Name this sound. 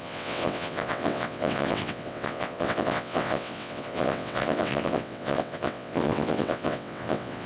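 firework cake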